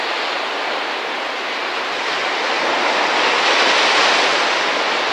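Ocean surf washing on the shore in a steady rush, one wave swelling to a peak about three and a half seconds in and then easing off.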